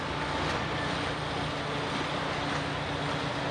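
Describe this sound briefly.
Loram rail grinder train rolling past: a steady low diesel hum with the wheels clicking over the rail joints, growing steadily louder as the grinding power cars come alongside.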